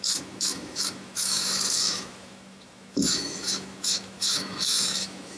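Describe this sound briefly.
Mühle R41 safety razor with a Feather blade scraping through lathered beard stubble in a run of short, crisp strokes.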